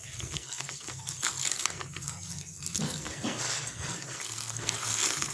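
Plastic parcel packaging crinkling and rustling as hands handle the mailer bag and pull at its clear plastic wrapping. The noise grows louder and busier towards the end.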